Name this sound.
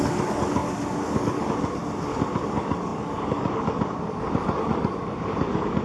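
train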